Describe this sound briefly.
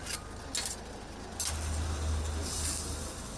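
Food frying on a flat griddle, sizzling steadily.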